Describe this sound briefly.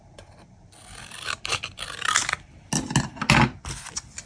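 Paper crafting sounds: stickers peeled and handled, with paper rustling and tearing.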